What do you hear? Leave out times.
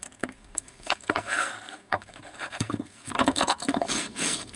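Metal clanks, knocks and scrapes of electric motor parts (cast end bells, rotor and stator) being handled and fitted together on a wooden bench, ending in a quick run of rapid light metallic clicks.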